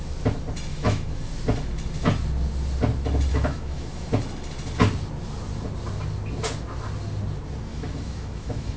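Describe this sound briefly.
Dry-erase marker writing on a whiteboard: irregular sharp taps and short scrapes as the strokes are made, over a steady low hum.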